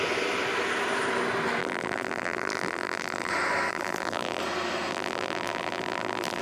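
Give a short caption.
Steady engine drone from the Mount Washington Cog Railway locomotive climbing toward the summit, mixed with wind noise.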